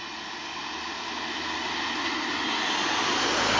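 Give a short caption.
A car driving past close by on an asphalt road.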